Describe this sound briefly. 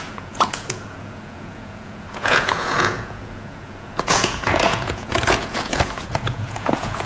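Plastic and foil food packaging of a self-heating ready-meal pack crinkling and crackling as it is handled and opened, in irregular bursts with sharp clicks.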